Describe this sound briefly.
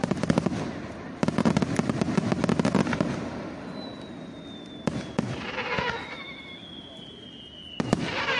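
Aerial fireworks display.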